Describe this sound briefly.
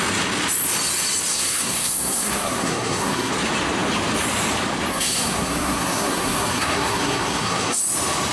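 Freight train of tank cars rolling past close by: steady wheel-on-rail noise, with a thin wheel squeal that fades in and out several times.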